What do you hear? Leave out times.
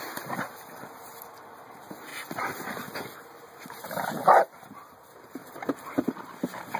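Pit bull and a small spotted pig play-fighting, the dog vocalizing.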